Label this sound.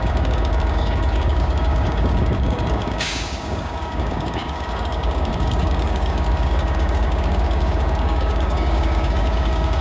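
diesel locomotive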